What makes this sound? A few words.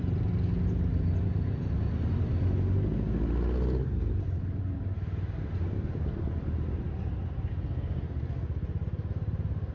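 vehicle engine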